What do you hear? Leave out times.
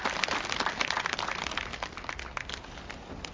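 Audience applauding outdoors.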